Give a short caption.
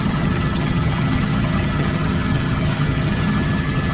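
Helicopter noise heard from inside the cabin in flight.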